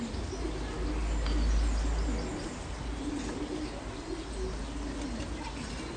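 Pigeons cooing steadily in the background, with faint small-bird chirps above them. A low rumble swells about a second in and fades about two seconds later.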